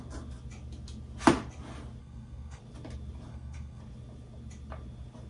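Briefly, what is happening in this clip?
Knife slicing banana bread in a metal loaf pan: scattered soft scrapes and clicks.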